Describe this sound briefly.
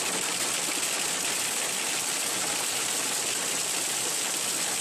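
Hail and heavy rain beating on a car's roof and windscreen, heard from inside the cabin as a loud, steady rush of impacts.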